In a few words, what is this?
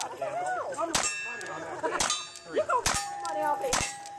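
gunshot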